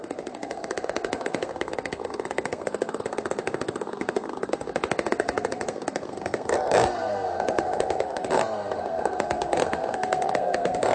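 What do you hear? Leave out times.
Two-stroke chainsaw with an aftermarket muffler, revved up and down several times. The engine note climbs to a high scream and falls back, as it is brought up slowly until it cleans up at full throttle.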